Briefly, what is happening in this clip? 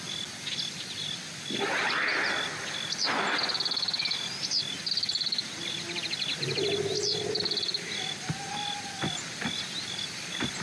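Outdoor nature ambience: scattered short bird chirps over a steady pulsing high call.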